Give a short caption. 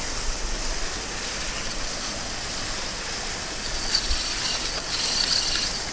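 Wind buffeting an action camera's microphone outdoors: a steady, loud rushing rumble that starts a moment in.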